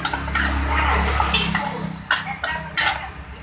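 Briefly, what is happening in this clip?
Metal spatula scraping and clinking against a steel wok while fried rice with greens is stir-fried, with irregular sharp strikes of metal on metal over the scraping.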